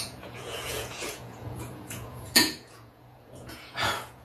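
Metal spoons clinking and scraping against ceramic bowls while eating, with a few separate sharp clinks; the loudest comes about two and a half seconds in.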